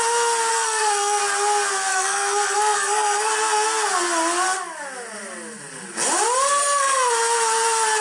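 Grinder running with a steady high whine as it strips fiberglass off the edge of a plastic grille. About five seconds in it is let off and spins down with a falling whine. About a second later it is switched back on, winds up quickly and runs steadily again.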